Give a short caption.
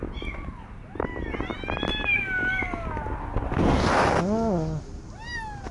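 Kitten mewing over and over.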